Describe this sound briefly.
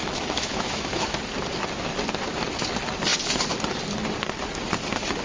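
Steady, even hiss like falling rain, with a few short sharp clicks and crackles over it.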